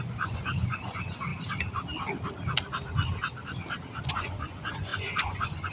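An American pit bull terrier panting faintly in a quick, even rhythm, about five breaths a second, while walking on the leash.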